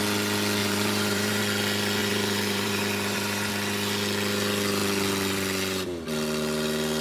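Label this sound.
tractor engine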